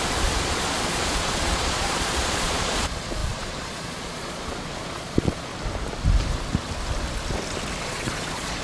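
Steady rush of a waterfall on a fell beck. About a third of the way in it drops suddenly to a quieter wash of water, with a few soft knocks.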